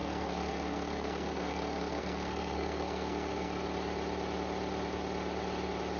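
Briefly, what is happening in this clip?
Renault Clio 3 1.2-litre 75 hp petrol engine idling, heard from beside the car, with its intermediate exhaust blown open along the original weld.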